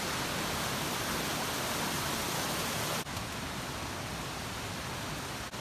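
Rainbow Falls, a waterfall running fast, rushing steadily as a dense, even hiss of falling water; the sound drops a little in level about halfway through.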